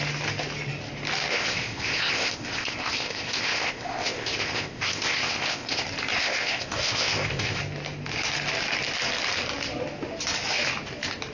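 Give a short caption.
Sheets of purple flower-wrapping paper crinkling and rustling in irregular bursts as they are folded and gathered around a bouquet.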